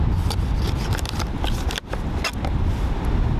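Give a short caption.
A knife cutting and prying into the tough, leathery skin of a red bait sea squirt on a hard plastic cooler lid.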